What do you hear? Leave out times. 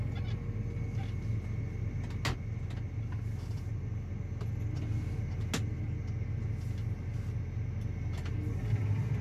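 Claas Axion 850 tractor's diesel engine running steadily under ploughing load while pulling a reversible plough, heard from inside the cab.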